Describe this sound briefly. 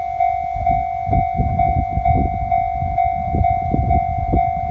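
A 719-series electric train passing.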